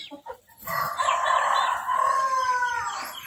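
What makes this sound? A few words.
chicken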